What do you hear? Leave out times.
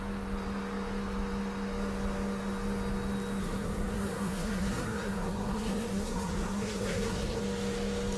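Ambient drone soundtrack: a steady low hum with a few held tones, under a hiss that swells and grows louder through the passage.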